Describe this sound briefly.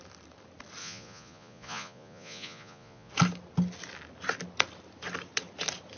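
Hands working slime, making crisp crackles and small tearing sounds.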